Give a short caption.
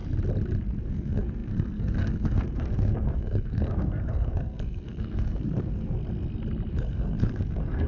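Mountain bike ridden over a rough dirt and gravel track. Knobby tyres rumble continuously, wind buffets the microphone, and frequent short clicks and rattles come from the bumps.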